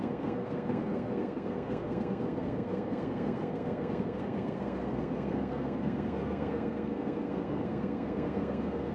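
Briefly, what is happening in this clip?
International UD18 engine running steadily on diesel, driving a circular sawmill with its blade spinning: an even mechanical din with a steady held tone.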